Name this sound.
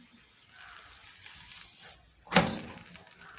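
griddle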